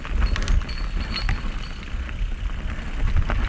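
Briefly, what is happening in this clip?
Mountain bike riding down a dirt forest singletrack: tyres rolling over dirt and roots, with many sharp knocks and rattles from the bike over bumps and a low rumble of wind on the camera microphone.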